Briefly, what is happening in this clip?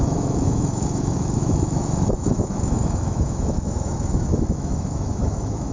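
Honda Win 100 motorcycle running on the move, its engine note under a heavy rumble of wind on the microphone, with a steady high insect chirring over it.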